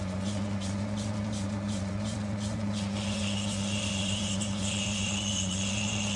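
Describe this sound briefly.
Old Boxford metal lathe running, its motor and drive giving a steady low hum, with high scraping and a thin high whine from the tool working a spinning metal slug.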